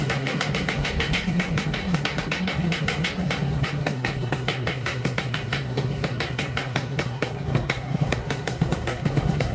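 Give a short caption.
Yamaha RX King's single-cylinder two-stroke engine idling steadily with its magneto rotor spinning uncovered.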